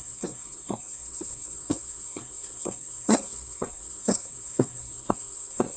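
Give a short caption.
Steady high-pitched drone of insects.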